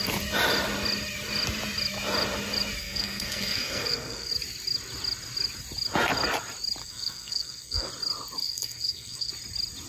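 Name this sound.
insect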